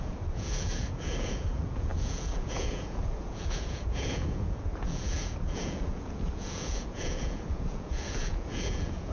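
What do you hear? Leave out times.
A hiker walking a forest trail.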